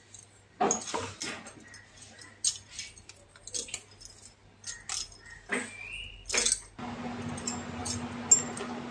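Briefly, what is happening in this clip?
Fingers pressing the seeds out of raw bitter gourd slices on a plastic plate: irregular sharp clicks and crisp snaps.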